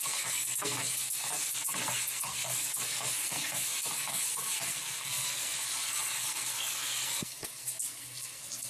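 Spiced onion-tomato masala sizzling in oil in a non-stick kadai while a spatula stirs and scrapes it in frequent strokes: the masala being bhuna-fried (koshano) until the oil separates. The stirring stops about seven seconds in with a couple of sharp clicks, and the sizzle goes quieter.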